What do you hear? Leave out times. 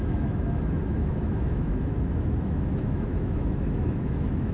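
Steady in-flight cabin noise of an Airbus A320, heard from a window seat beside the wing engine: a dense, even low rumble of the turbofan engines and rushing air, with faint steady whines above it.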